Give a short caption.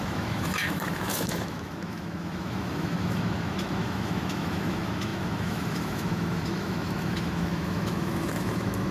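Steady low hum of rooftop HVAC equipment running, with a few short knocks and clicks scattered through.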